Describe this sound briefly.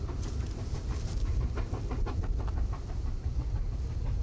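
A steam locomotive hauling a long freight train, with a steady heavy rumble and the clatter of wheels over rail joints.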